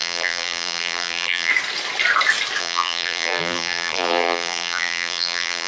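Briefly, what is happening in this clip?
European goldfinches splashing as they bathe in a shallow tray of water: a constant patter of many small, quick splashes from flapping wings.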